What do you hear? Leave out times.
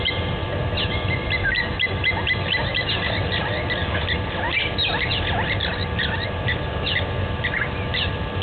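A flock of small songbirds chattering.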